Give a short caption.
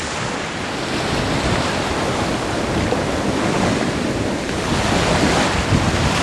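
Sea wind buffeting the microphone over the wash of waves.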